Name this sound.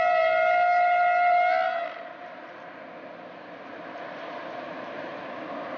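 train horn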